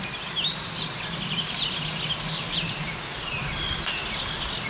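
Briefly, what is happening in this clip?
Several small birds singing, with many short chirps and trills throughout, over a steady outdoor hiss and a faint low hum.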